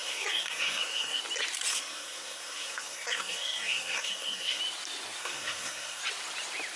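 A male lion feeding on a young Cape buffalo carcass: scattered sharp cracks and crunches of chewing and tearing. Behind them a bird calls in runs of short, high chirping notes.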